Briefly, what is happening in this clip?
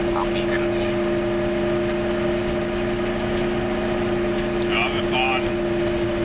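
Goggomobil's air-cooled two-stroke twin-cylinder engine running steadily under way, heard from inside the small car.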